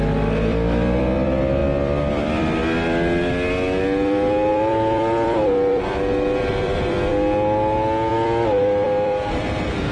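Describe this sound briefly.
Yamaha R1's crossplane inline-four revving hard on track.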